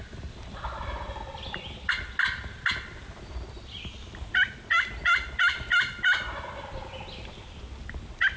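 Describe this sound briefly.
Wild turkey calling: four runs of short, sharp yelps, the first two of three notes each and the last two of about eight quick notes.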